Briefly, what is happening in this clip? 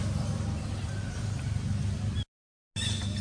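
Outdoor ambience: short, high chirping calls scattered throughout over a steady low hum.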